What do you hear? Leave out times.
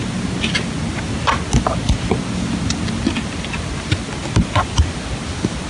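Tarot cards being flipped over one at a time: faint, irregular clicks and snaps of card stock.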